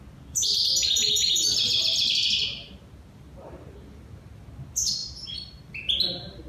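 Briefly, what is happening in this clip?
Caged European goldfinch singing: three long phrases of fast, high twittering.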